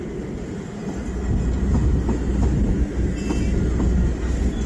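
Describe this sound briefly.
Strasburg Rail Road passenger coaches rolling past close by: a steady rumble with wheels clacking over the rail joints.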